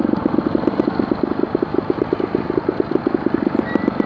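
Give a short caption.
Trials motorcycle engines running at low revs down a rocky trail.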